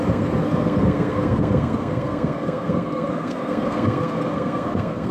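A motor vehicle running along a road, heard from inside its open-sided passenger cabin: a steady mix of engine hum, road rumble and wind noise.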